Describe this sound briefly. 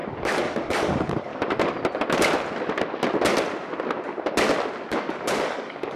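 Fireworks and firecrackers going off all around in a dense, loud barrage.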